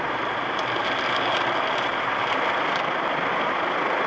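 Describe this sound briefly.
Automatic car wash spraying water over the car, heard from inside the cabin as a loud, steady rush of water.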